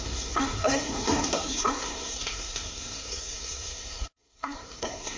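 Garlic and cumin seeds sizzling in hot ghee in an aluminium pressure cooker, with a spatula stirring and knocking against the pot several times in the first half, each knock ringing briefly. The sound breaks off for a moment about two-thirds of the way through.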